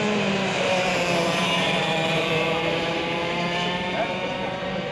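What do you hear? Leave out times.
Several racing karts' two-stroke engines running hard around the track, their engine notes overlapping and sliding up and down in pitch as the karts accelerate, brake and pass.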